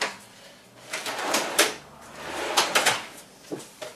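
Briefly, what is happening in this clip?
Wooden galley drawers in a teardrop trailer being slid open and pushed shut: wood rubbing on wood with knocks, in two bouts.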